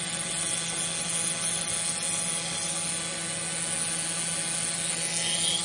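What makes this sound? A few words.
air scribe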